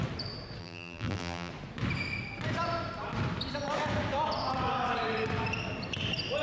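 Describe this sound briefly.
Indoor basketball game: voices of players and onlookers calling out and talking, with the ball bouncing on the hardwood court, all echoing in a large sports hall.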